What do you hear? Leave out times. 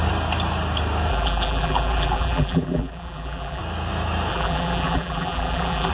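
LPG-powered Hyster forklift engine running while it lifts a pallet of bricks.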